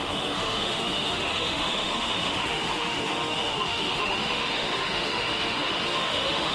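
Model steam locomotive hauling coaches along a model railway layout, giving a steady running and rolling noise.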